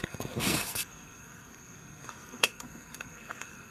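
Crickets chirping in a steady high-pitched trill. Two short bursts of rustling noise in the first second are the loudest sounds, and a single sharp click comes a little past midway.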